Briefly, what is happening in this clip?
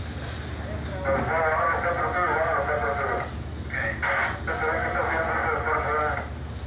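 Steady low drone of a tuna purse seiner's engine, mixed with wind and sea noise.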